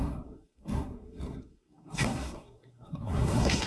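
A few faint, brief soft rustles from gloved hands and plastic IV tubing being handled, with a longer rustle near the end.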